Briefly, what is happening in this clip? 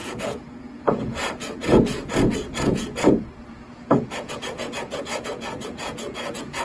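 Hand-sanding the old finish and burn-in fills on a rosewood piano case with 220-grit sticky-back sandpaper on a hard, flat block: fast back-and-forth rasping strokes, broken by a few short pauses, with several louder knocks. It is levelling the repaired finish before French polishing.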